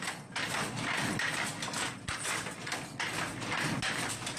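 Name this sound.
loom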